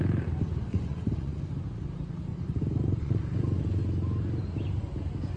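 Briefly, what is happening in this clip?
Busy street traffic: motorcycle and vehicle engines running by steadily.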